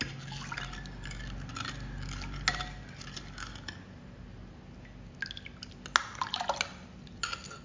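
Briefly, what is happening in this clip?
Metal spoon scraping thick sweetened condensed milk out of a small cup into a ceramic bowl of coconut milk, with irregular clinks of the spoon against the bowl and liquid drips.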